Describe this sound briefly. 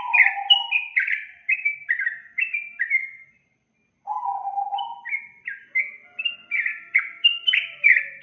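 Yellow-vented bulbul (trucukan) singing: long phrases of rapid, bubbling high chirps with lower notes mixed in, broken by short pauses a few times.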